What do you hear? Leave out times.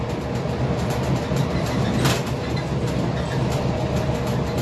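Scania K320IA bus engine and road noise heard from the driver's cab while driving, a steady low drone with occasional knocks and rattles.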